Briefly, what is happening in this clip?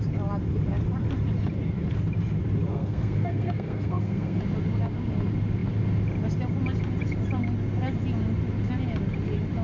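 Cabin noise of a Boeing 777-200 with GE90 engines landing, heard from a window seat over the wing.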